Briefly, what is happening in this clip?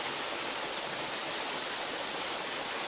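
A small waterfall pouring over a rock ledge into a pool: a steady, even rush of falling water.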